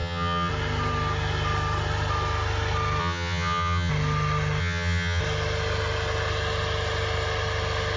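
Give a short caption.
Spray-injection road-patching truck running: its engine and blower give a steady hum, while air and aggregate rush out of the hand-held hose nozzle in a hiss that wavers in pitch.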